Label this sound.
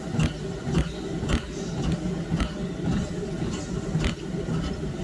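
footsteps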